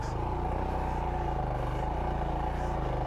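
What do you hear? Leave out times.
Motorcycle engine running steadily under load while riding through soft sand, which is hard going.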